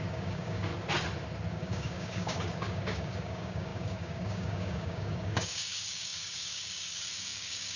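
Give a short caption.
Pressure cooker whistle.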